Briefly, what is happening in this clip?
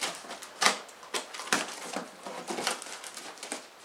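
A cardboard box being cut open: a blade scraping and slicing through packing tape, tape tearing, and the cardboard flaps and packing crinkling as they are pulled open. The sound comes as many short, irregular scratches and snaps.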